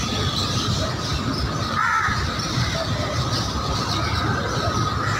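A crow gives one loud caw about one and a half seconds in, over faint chirping from other birds.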